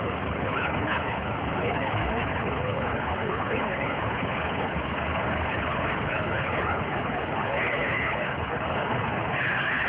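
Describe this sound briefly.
Crowd hubbub at a busy fair: many voices talking at once, with no single voice standing out, over a steady low engine-like hum.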